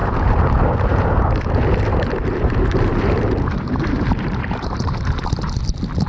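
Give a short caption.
Violent storm wind buffeting a GoPro's microphone.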